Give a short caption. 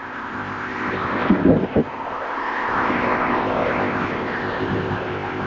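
Road traffic with vehicles passing close by.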